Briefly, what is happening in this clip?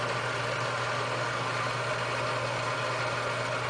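Early 20th-century watchmaker's pinion cutting engine running steadily with a constant hum. It is belt-driven through pulleys and is not cutting metal.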